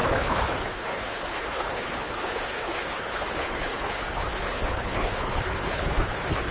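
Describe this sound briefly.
Shallow, stony river running over rocks in a steady rush of water.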